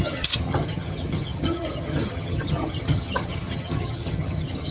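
Birds chirping in short high calls, with a few lower calls, over steady background noise. A single sharp knock about half a second in is the loudest sound.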